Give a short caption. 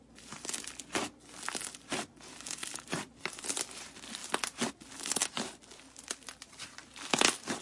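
Slime being stretched, squeezed and kneaded by hand, giving off a dense run of sticky crackles and small pops as trapped air breaks out of it.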